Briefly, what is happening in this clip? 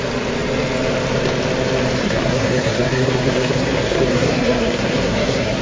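Small classroom aquarium's filter pump running: water splashing and bubbling steadily at the surface over a constant low motor hum.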